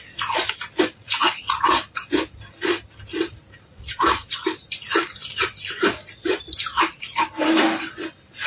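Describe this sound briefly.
Biting and chewing blocks of carbonated ice, close-up crunching and crackling.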